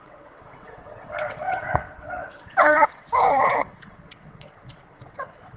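Pet otter calling: a few shorter, softer calls about one and a half seconds in, then two loud, high-pitched calls of about half a second each, two and a half to three and a half seconds in.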